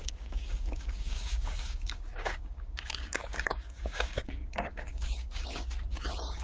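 Plastic cling wrap and a thin clear plastic container crinkling as gloved hands peel them off soft food, mixed with biting and chewing: a dense, irregular run of sharp crackles.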